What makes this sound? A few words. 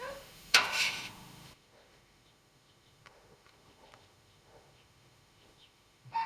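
food serving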